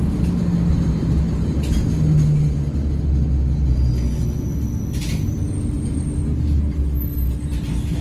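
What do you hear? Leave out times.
LVS-86K tram heard from inside as it slows for a stop: a steady low rumble of the running gear.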